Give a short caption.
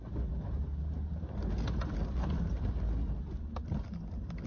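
4x4 vehicle driving up a rocky off-road climb.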